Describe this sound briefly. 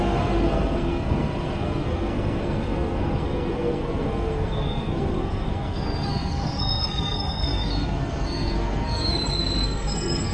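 London Underground Central Line 1992 Stock train running into the platform and slowing, its motor whine falling slowly in pitch over rumbling wheels.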